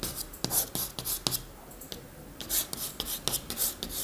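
Chalk writing on a chalkboard: a run of short, irregular scratchy strokes and taps as letters are written.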